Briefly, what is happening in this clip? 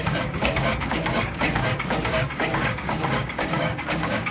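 1919 Hornsby 6 hp single-cylinder horizontal stationary engine running steadily on its first start, with a rhythmic mechanical clatter of evenly spaced clicks and knocks.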